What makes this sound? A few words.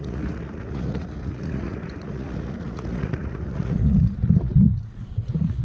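inline skates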